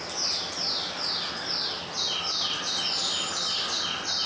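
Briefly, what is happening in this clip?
Birds calling.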